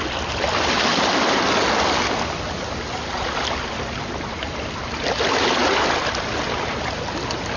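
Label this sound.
sea waves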